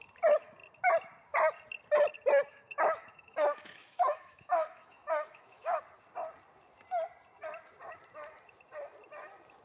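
Hunting dog barking in a steady run of about two barks a second, loud at first and fading as the dog moves away: a hound giving tongue while trailing a hare.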